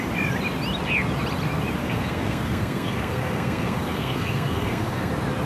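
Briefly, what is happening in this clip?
Birds chirping and singing on and off, several short calls at a time, over a steady low background rumble.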